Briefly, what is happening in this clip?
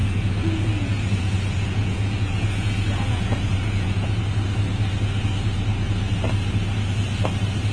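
A running motor makes a steady low hum at an unchanging pitch and level, with an even hiss above it.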